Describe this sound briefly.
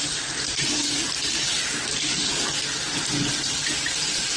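Water running from a tap into a sink and over a hand being rinsed: a steady rush of water with small splashes.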